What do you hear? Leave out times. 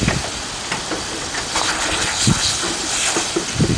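Lawn sprinkler spraying with a steady hiss, broken by short irregular splashes and snaps as two dogs bite at the water jet.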